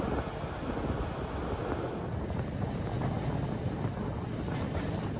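Wind rushing over the microphone at the window of a moving PESA Link diesel multiple unit, over the steady low rumble of the train running.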